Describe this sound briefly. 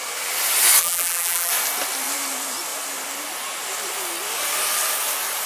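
Road traffic: cars passing one at a time over a steady hiss, each a brief rise and fall of tyre and engine noise, about five in all.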